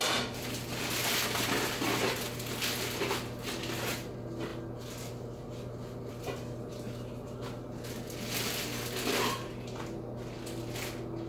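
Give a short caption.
Dishes and a serving platter being handled on a granite countertop: scattered knocks and clatter.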